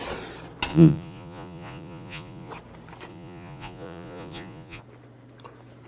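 Close-miked eating sounds of a man chewing a spoonful of rice and stew, with soft wet mouth clicks. A short hummed "mm" about half a second in is the loudest sound.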